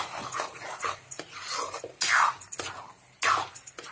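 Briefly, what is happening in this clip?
A steel spoon scraping and stirring thick, nearly dry carrot halwa with ghee in a steel kadai.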